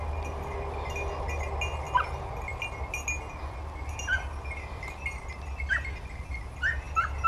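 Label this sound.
dog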